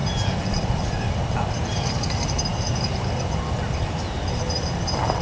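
Steady low wind rumble on the microphone with faint, scattered high bird chirps.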